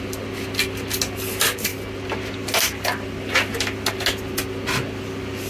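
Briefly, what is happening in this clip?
Clicks, taps and scraping as a laptop motherboard and its chassis are handled and fitted together on a wooden workbench.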